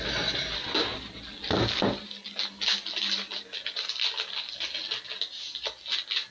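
Crinkling plastic packaging being handled, with a few sharp clicks early on and then a long run of small irregular crackles and ticks; this fits trading-card supplies such as a pack of plastic card sleeves being opened and sorted.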